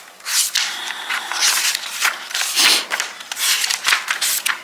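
Paper pages of a large soft-cover Moleskine diary being leafed through by hand: a quick run of about ten swishes and flaps, with a few light ticks as the pages fall.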